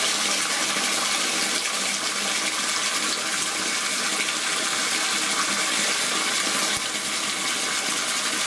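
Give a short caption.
Water from a garden hose pouring steadily into a plastic storage tote, splashing as the tote fills.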